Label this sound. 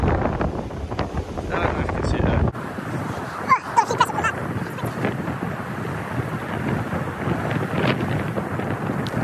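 wind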